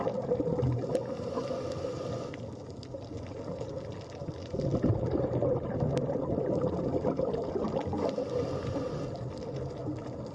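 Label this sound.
underwater noise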